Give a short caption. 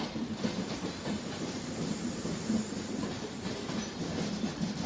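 LHB passenger coaches rolling past on the track.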